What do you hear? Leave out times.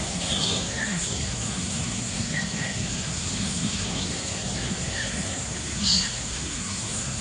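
Wild birds giving short, scattered chirps a few times over a steady background hum, which sounds like a distant jet and comes from a hospital. A thin high tone runs continuously underneath.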